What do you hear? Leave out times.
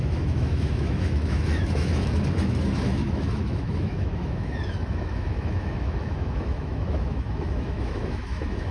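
Freight cars of a manifest train rolling past on the rails: a loud, steady rumble of steel wheels on track.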